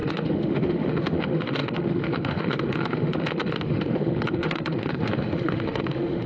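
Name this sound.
bicycle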